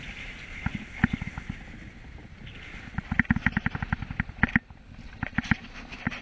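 A vehicle driving slowly over snow-covered pavement, heard from a camera mounted outside beside its side mirror: a steady low road and wind noise. About halfway in comes a quick run of sharp clicks and knocks, several a second, with a few more shortly after.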